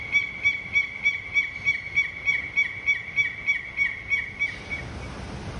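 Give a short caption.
Peruvian thick-knee calling.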